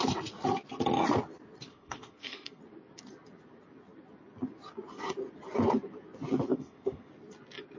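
Hard plastic trading-card holders clicking and scraping against each other as stacks of them are handled and shuffled, with a dense run of clacks in the first second or so and another about six seconds in.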